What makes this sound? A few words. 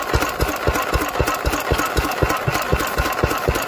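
stationary engine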